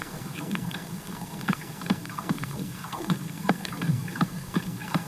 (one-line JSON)
{"title": "Pušyno g., Utena, Lithuania - Heartbeat of Nature", "date": "2018-12-15 14:02:00", "description": "Heartbeat of Nature", "latitude": "55.52", "longitude": "25.63", "altitude": "127", "timezone": "Europe/Vilnius"}